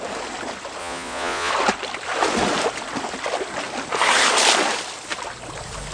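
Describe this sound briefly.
Elephants wallowing in a mud hole, sloshing and splashing muddy water.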